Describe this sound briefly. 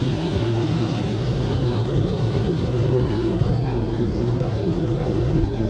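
MD 500E helicopter running on the ground: the steady sound of its turboshaft engine and rotor, with a thin high turbine whine drifting slowly lower in pitch.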